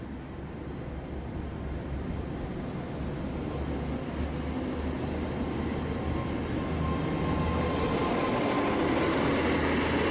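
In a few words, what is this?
train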